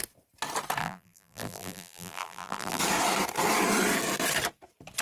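Cardboard reed diffuser box being opened by hand: short scrapes and rustles of the carton flaps, then one longer continuous scrape of nearly two seconds about two and a half seconds in.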